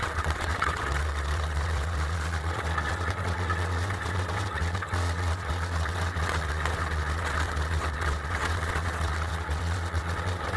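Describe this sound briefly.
A winged dirt-track race car's engine idling steadily, picked up by the camera mounted in the car: a low, even drone that barely changes.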